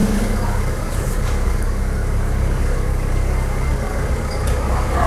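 Car engine idling with a steady low rumble, heard from inside the cabin.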